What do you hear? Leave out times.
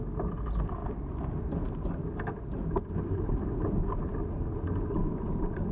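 Steady low rumble of a moving vehicle with wind on the microphone, slowly growing louder, with a few light clicks.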